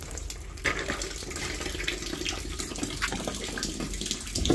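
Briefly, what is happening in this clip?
Water running out of a Baxi Roca boiler's heating circuit through its small drain valve as the circuit is emptied: a couple of knocks as the valve is worked.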